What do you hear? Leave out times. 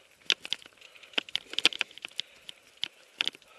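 Mountain bike climbing a dirt and gravel trail, heard from a helmet camera: tyres crunching over grit and stones, with rapid irregular clicks and rattles.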